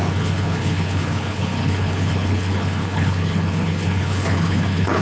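Steady low hum with a few light clicks of plastic parts being handled and fitted into an air conditioner's indoor unit, the sharpest click about five seconds in.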